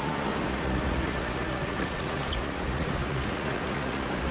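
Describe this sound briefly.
Sea water sloshing and lapping around an inflatable kayak, with the splashes of double-bladed paddle strokes.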